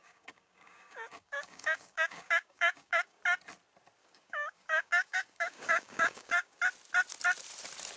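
Wild turkey yelping: two runs of loud, evenly spaced yelps, about three a second, with a short pause between the runs.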